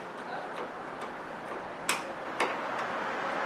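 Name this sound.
ratchet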